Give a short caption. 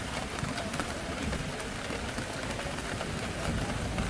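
Steady rain on a window.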